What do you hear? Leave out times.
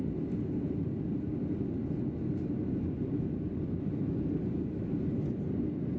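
Steady, even cabin noise inside a Boeing 737-800 in flight: the low rush of its CFM56-7B engines and of air along the fuselage, unchanging throughout.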